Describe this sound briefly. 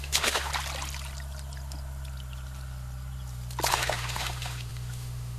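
Wet grass and mud rustling and squelching in four short bursts as a long-handled multi-pronged eel rake and hands are worked through a marshy patch.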